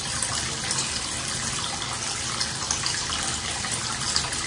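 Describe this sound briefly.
Tap water pouring steadily into a washbasin, a faint, even splashing into the shallow water in the bowl.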